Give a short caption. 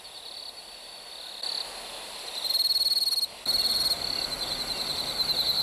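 Crickets trilling in a night-time insect chorus: a high, rapidly pulsing trill that swells and fades.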